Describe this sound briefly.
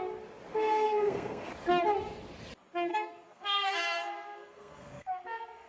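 A series of British train horn blasts from several different trains, each a two-note horn.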